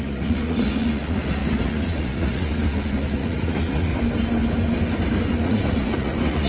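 Union Pacific freight train of covered hopper cars rolling steadily through a grade crossing: a loud, continuous rumble of steel wheels on rail, with clickety-clack from the rail joints.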